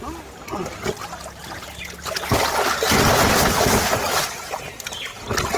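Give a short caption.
A large fish thrashing in shallow water in a tarp-lined tank.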